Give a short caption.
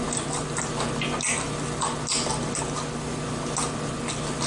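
Close-miked eating sounds of a man eating fried chicken wings: scattered lip smacks and wet chewing clicks.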